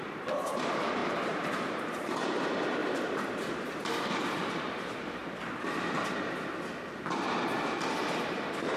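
Tennis rally in a large indoor hall: the ball is struck by rackets about six times, roughly a second and a half apart, each hit followed by a long echo.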